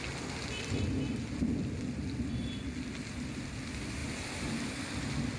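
Heavy rain pouring steadily on a street. A low rumble of thunder swells about half a second in and fades over the next couple of seconds.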